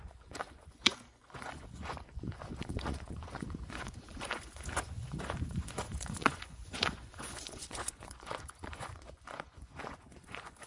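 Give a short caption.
Footsteps of a hiker in boots crunching along a rocky dirt trail at a steady walking pace.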